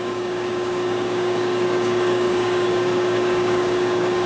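Steady hum and whir of a powered-up CNC vertical milling machine: an even rush with one steady tone over a lower hum, growing slightly louder.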